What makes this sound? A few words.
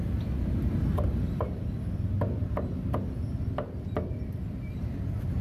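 cleaver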